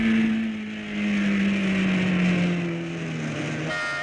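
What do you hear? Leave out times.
A 1950s Alfa Romeo saloon's engine running under load, its note sliding slowly lower.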